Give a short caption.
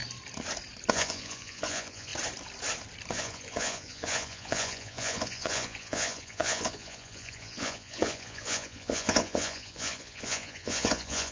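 A peeled cassava root being grated by hand on a punched-metal sheet grater.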